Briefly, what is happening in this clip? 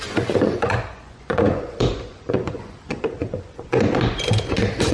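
Screwdriver turning a T20 Torx screw out of the plastic door-pull trim in a car door.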